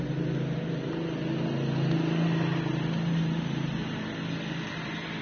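Scottish Fold cat purring steadily.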